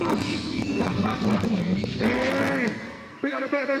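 An MC shouting and chatting into a microphone through a loud PA over drum and bass, with a held high tone at about one to two seconds. The bass drops out about three seconds in, and the voice carries on alone.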